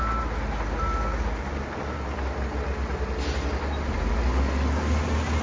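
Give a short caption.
Heavy diesel earthmoving machinery running steadily with a low engine drone.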